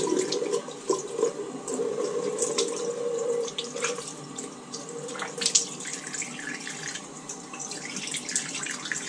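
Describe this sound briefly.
Tap water running into a bathroom sink while the face is rinsed with handfuls of water, with irregular splashes over the steady flow.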